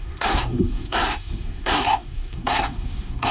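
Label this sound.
spatula scraping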